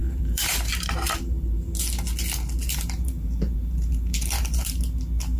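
Tape being torn off and wrapped around a plastic egg and plastic spoons, heard in three short rustling, tearing bursts.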